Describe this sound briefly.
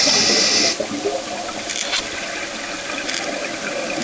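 A scuba diver breathing through a regulator underwater, heard through the camera housing.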